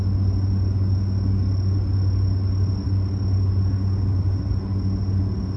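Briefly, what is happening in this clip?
A stationary JR E235-1000 series electric train gives a steady low hum with a faint high whine from its onboard equipment.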